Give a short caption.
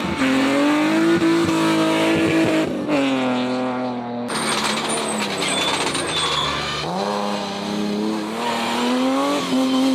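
BMW E30 and E36 hillclimb race cars' engines revving hard through corners, the pitch climbing and dropping again and again with throttle and gear changes, with some tyre squeal. Several separate passes are cut together, with abrupt breaks between them.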